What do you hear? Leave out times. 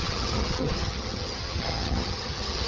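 A mass of honey bees buzzing as they are shaken out of a wooden package box into a hive.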